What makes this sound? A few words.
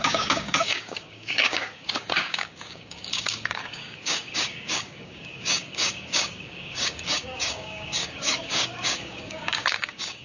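spray paint can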